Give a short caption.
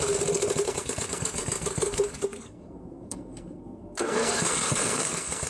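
Briggs & Stratton 13.5 hp lawn tractor engine running unevenly.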